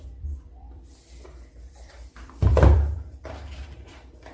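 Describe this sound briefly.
Cardboard card-game box being handled and opened by hand.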